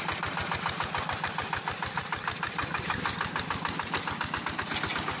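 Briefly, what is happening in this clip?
Tractor-driven pumpkin seed harvester running, with its engine and machinery heard steadily.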